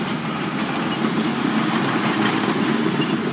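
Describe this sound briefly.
Tracked hydraulic excavator's diesel engine running steadily.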